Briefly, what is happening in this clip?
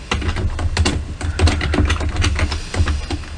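Typing on a computer keyboard: irregular runs of quick key clicks with short pauses between them, over a steady low hum.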